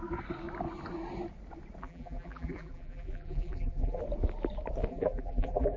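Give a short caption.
Water heard through an underwater camera's housing.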